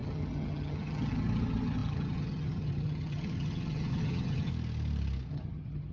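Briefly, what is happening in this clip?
A car engine running and being revved.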